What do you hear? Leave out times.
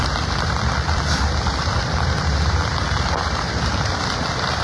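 Steady rain falling, an even hiss over a low rumble.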